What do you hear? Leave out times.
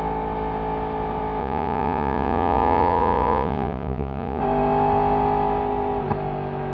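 Yamaha R1 inline-four engine running through a Scorpion decat mid-pipe, heard from the rider's seat while riding. The revs climb and fall several times as the throttle is opened and rolled off.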